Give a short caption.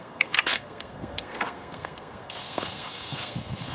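A few scattered clicks and knocks.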